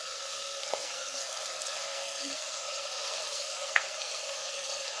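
Onion-tomato masala frying in a pressure cooker with a faint, steady sizzle, and a light click of the steel stirring spoon about four seconds in.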